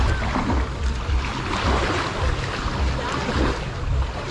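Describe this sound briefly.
Wind buffeting the microphone in uneven gusts, over the steady wash of small waves lapping at the shoreline.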